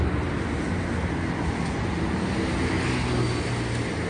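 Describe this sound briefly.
Steady road traffic rumble.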